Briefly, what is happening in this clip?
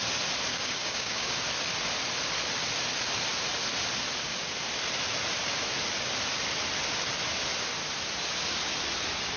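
A 22 m branching waterfall pouring steadily.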